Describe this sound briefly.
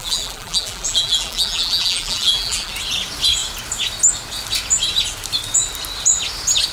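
A flock of small songbirds chirping and twittering continuously, many short calls and warbled phrases overlapping.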